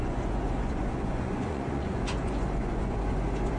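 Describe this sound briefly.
Steady cabin noise of an airliner in flight: the constant rush of engines and airflow heard from inside the passenger cabin.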